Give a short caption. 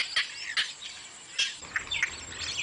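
Recorded cinnamon bittern calls played as a hunting lure: bursts of rapid, sharp, staccato notes repeating throughout, over a steady high tone.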